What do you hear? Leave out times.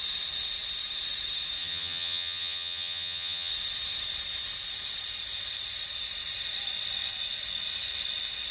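Gas brazing torch flame hissing steadily as it heats a ground wire joint on a copper ground rod for silver brazing.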